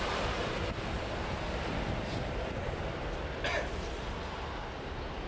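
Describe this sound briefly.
Twin jet engines of an Airbus A330 airliner running as it taxis: a steady, loud jet rumble with a faint engine whine over it.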